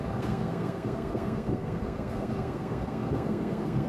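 NJ Transit Bombardier MultiLevel commuter train standing at the platform with its equipment running: a steady low rumble and hum, with a couple of faint clicks.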